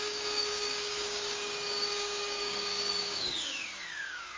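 XPS electric ducted fan with a Dynamax fan unit, on 12S, running at full throttle with a steady high whine and rushing air. About three and a half seconds in, the throttle is cut and the whine falls away as the fan spools down.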